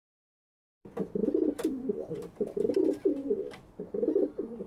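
Feral rock pigeon cooing: a run of low, throaty coos that starts about a second in and stops about a second before the end.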